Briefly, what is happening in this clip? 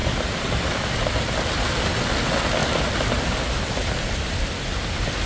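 Heavy rain falling steadily, an even hiss with no letup.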